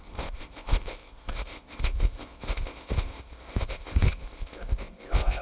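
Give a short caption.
Muffled handling noise from a covered microphone.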